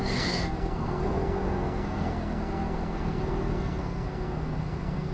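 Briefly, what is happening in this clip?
GY6 scooter's single-cylinder four-stroke engine running under way, with wind noise on the microphone at road speed.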